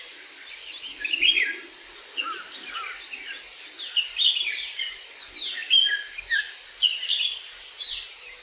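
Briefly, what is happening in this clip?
Birds chirping and calling together in forest, many short high calls overlapping throughout.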